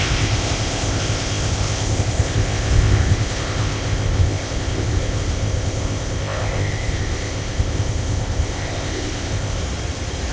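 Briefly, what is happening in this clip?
Okuma MA-600H-II 4-axis CNC horizontal machining center running: a steady low hum under a constant hiss.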